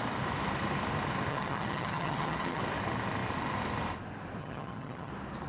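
Steady outdoor street ambience with a loud, even hiss and a faint steady hum. It cuts off abruptly about three and a half seconds in, leaving a quieter outdoor background.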